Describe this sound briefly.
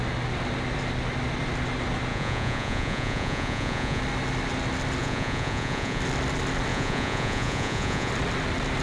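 Yamaha FZ1 motorcycle's inline-four engine running at steady cruising revs while riding, under heavy wind noise on the uncovered camera microphone.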